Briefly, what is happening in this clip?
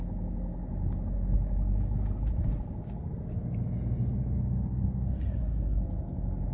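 Car driving, heard from inside the cabin: a steady low rumble of engine and tyres, with a faint engine note that rises and falls as the car speeds up and slows down.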